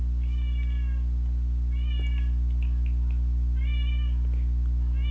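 Four faint, short high-pitched animal calls, each about half a second long, over a steady low electrical hum.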